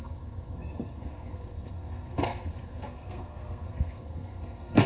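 Handling noise of fingers working a pop-up drain's pivot rod nut onto the drain tailpiece under a bathroom vanity sink, over a steady low rumble. Two sharp clicks stand out, one about halfway and a louder one near the end.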